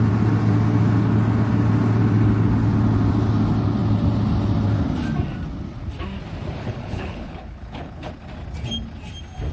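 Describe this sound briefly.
Tipper truck's diesel engine idling.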